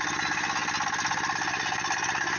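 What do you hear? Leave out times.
Homemade circular-saw sawmill running, its large blade ripping lengthwise through durian wood with a loud, steady whine and rasp over the drive engine.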